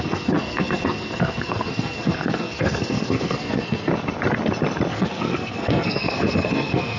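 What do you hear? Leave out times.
A motorcycle ridden at freeway speed, heard through a bike-mounted camera: dense, irregular crackling and knocking from wind buffeting and rattle at the microphone, over road noise, with a thin steady high whine.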